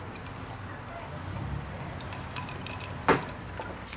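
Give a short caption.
A man drinking from a bottle: liquid and swallowing sounds.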